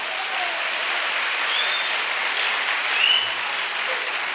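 Large seated audience applauding steadily in a hall.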